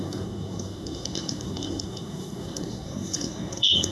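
Soft wet chewing and squishing of juicy ripe mango slices eaten by hand, with small mouth clicks and a short sharp slurp about four seconds in.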